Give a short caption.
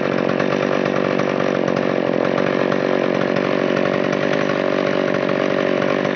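McCulloch 650 two-stroke 60 cc chainsaw running steadily.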